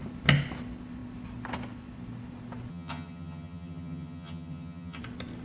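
Small clicks and ticks of wires and plastic connectors being handled inside an opened De'Longhi automatic espresso machine: a sharp click about half a second in, then a few fainter ones a second or so apart, and another near the end.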